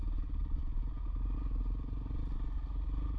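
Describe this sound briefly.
Off-road motorcycle engine running steadily while riding a rough dirt track, heard from the rider's own bike.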